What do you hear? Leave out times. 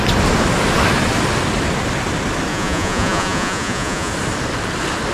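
North Sea surf breaking on the rocks with wind blowing across the microphone: a steady, loud rush of noise.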